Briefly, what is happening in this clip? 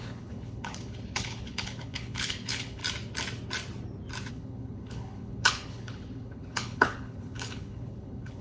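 Irregular clicks and scrapes of a hard Kydex plastic holster being handled and flexed open while its mounting screws are tightened, with a few sharper clicks.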